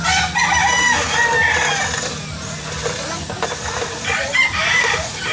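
A rooster crowing twice, a long crow near the start and another about four seconds in.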